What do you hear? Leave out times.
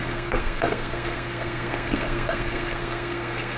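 Eating sounds: wet chewing of a soft egg-and-rice dish.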